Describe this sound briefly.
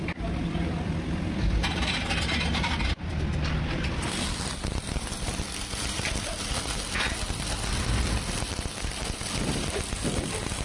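Electric arc welding a flat-position (1G) joint in steel plate.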